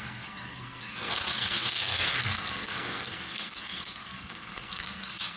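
Small TT-scale model diesel locomotive running past close by: a brief swell of hissing motor and wheel-on-rail noise that rises and fades about half a second in. Near the end come a few short clicks from a phone being handled.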